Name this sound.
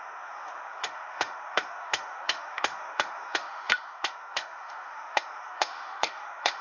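hammer on anvil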